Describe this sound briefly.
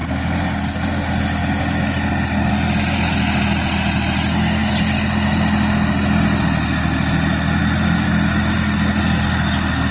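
Sonalika DI-50 RX diesel tractor engine running steadily under load while it tills wet, muddy ground. It grows slowly louder as the tractor comes closer.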